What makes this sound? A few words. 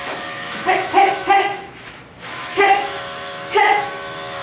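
hair clipper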